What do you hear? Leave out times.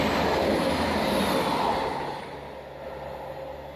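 The last note of a train's multi-tone horn.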